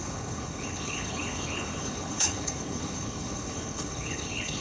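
A single sharp metallic click about two and a half seconds in as the small go-kart engine is worked on by hand, over faint chirping in the background.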